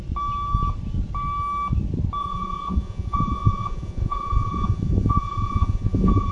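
Level crossing warning beeper sounding a steady high beep about once a second, each beep lasting about half a second, as the electric boom barrier stands raised after the train has gone. A low rumble runs underneath.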